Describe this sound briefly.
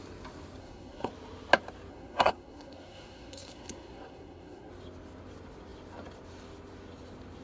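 Compression tester gauge and hose being handled: a few light metal clicks and knocks.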